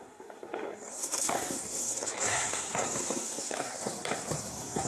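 Fireworks and firecrackers going off, a string of sharp bangs at irregular intervals, with a steady high hiss underneath from about a second in.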